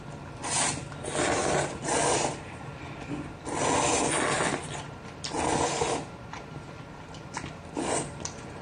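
Ramen noodles being slurped off chopsticks in about five separate slurps, the longest about three and a half seconds in, with quiet eating between.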